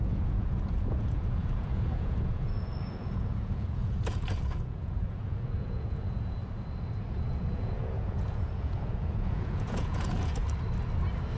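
Steady low rumble of wind and road noise on a bicycle ride, with two short clatters, about four and a half seconds in and again about nine and a half seconds in.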